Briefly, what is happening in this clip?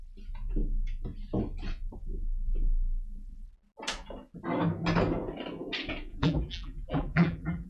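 A person coming back to a desk and settling into a chair: scattered handling sounds.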